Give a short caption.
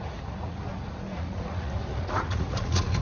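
A few scattered knocks and clicks of discarded items being handled, over a steady low hum.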